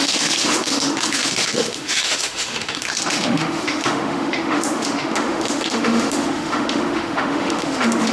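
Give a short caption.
Rubber band being stretched and wound tightly around a wax-paper-wrapped cue forearm, the wax paper crinkling with a steady run of small clicks and rustles as the band is pulled over it. The winding clamps freshly epoxied points and veneers while the glue sets.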